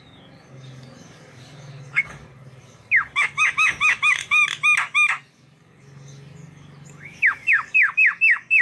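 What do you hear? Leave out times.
Female Javan myna (jalak kebo) calling in rapid runs of short repeated notes.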